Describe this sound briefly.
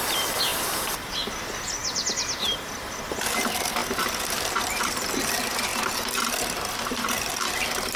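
Hand-cranked metal Star meat grinder mincing raw meat: irregular clicks and soft squishing as the meat is pressed through the plate.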